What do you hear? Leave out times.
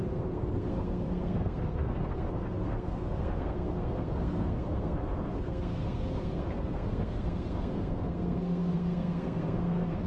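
World Cat 295CC catamaran under way: the steady drone of its twin outboard engines under wind buffeting the microphone, with the rush of water along the hulls.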